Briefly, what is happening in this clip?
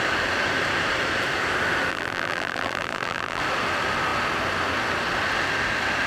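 Hot air rework station blowing steadily, a constant airy hiss with a faint whistle that wavers slightly in pitch.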